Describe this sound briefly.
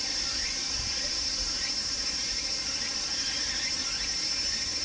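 Cicadas singing in a steady, high-pitched late-summer chorus.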